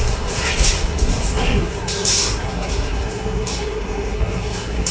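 Inside a moving LiAZ-6274 electric bus: low road rumble with a steady hum from the bus's electric drive, and a few short noises over it.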